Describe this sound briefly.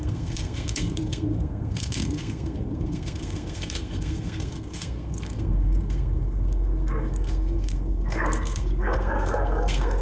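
A dog barking in short bouts, over the crackle and snap of dry vines being pulled off a wire trellis.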